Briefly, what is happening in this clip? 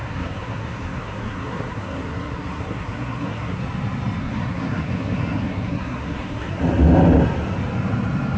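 Semi-truck's diesel engine rumbling at idle from inside the cab.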